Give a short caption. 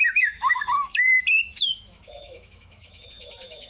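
White-rumped shama singing loudly in rapid bouts of sweeping whistles and chattering notes, with short pauses between the bouts.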